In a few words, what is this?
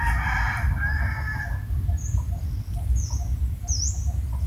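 bird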